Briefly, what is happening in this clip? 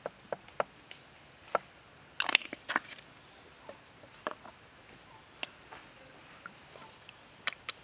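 Hand-work sounds of preparing a green bamboo cooking tube: scattered light clicks and knocks.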